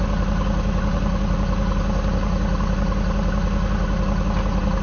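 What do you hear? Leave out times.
Mercedes-AMG GT C's 4.0-litre twin-turbo V8 idling steadily.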